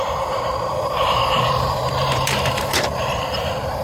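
Battery-powered toy train running around its plastic track, a steady whirring, with a single sharp click about three seconds in.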